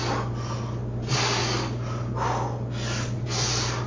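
A man breathing hard from the effort of weighted squats: forceful breaths in and out, about one a second, over a steady low hum.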